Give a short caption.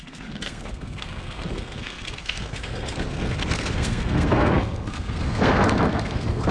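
Mountain bike descending a dirt trail: wind rushing over the microphone and tyres rolling on dirt, with quick rattling clicks from the bike.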